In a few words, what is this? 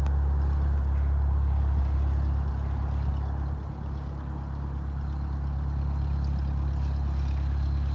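airplane engine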